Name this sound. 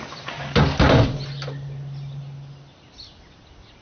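bird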